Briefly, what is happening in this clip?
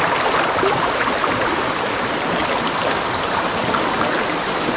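Forest stream running full with monsoon rainwater, a steady, fairly loud rush of water over rocks.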